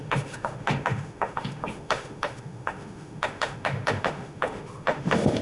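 Chalk on a blackboard as words are written: an irregular run of sharp taps and short scrapes, a few each second.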